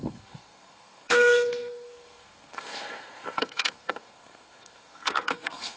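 Benjamin Marauder .22 PCP air rifle firing one shot, a sharp report with a brief metallic ring that dies away over about a second. A couple of seconds later come rustling and a run of small clicks and rattles as the rifle is handled and its bolt is cycled for the next pellet.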